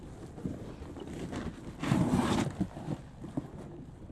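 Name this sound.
shovel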